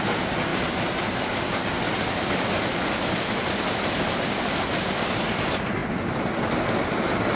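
Heavy hailstorm: hailstones and rain pelting the ground in a loud, steady, dense din. The highest part of the hiss thins out from about five and a half seconds in.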